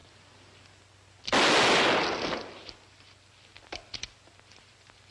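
A single revolver gunshot about one and a half seconds in, very loud, with a long reverberating tail that dies away over about a second, followed by a few short clicks about two seconds later.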